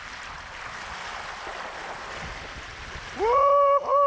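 Steady rush of water and wind as an electric hydrofoil board picks up speed under motor power. About three seconds in, a loud held two-part whoop, "wouhou", rises, holds with a short break in the middle, and falls away.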